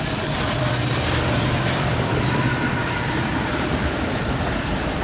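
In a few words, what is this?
freight train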